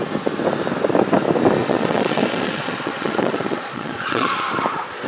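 Diesel pickup truck doing a burnout: the engine working hard while the rear tyres spin on the pavement, with a clear tyre squeal a little over four seconds in.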